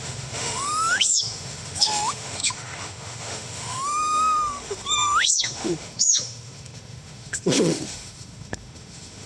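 Young long-tailed macaques squealing: several sharp calls that rise steeply in pitch, and one longer steady call about halfway through.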